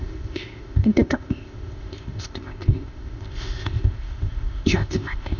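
Soft whispered speech from a single voice, in two short bursts: about half a second in and again near the end.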